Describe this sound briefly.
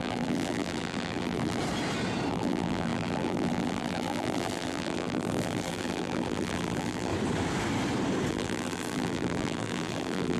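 Norfolk Southern freight train of double-stack container cars rolling steadily past, its wheels clicking over the rail joints with some high-pitched wheel squeal.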